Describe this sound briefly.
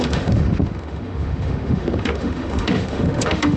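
Water splashing and dripping as a mesh mud-crab pot is dunked and hauled out of the river to rinse off mud, with scattered sharp knocks and clatter of the pot's frame against the aluminium boat.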